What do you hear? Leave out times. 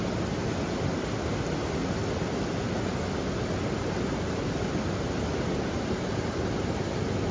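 Steady rushing wind noise on the microphone, even in level throughout.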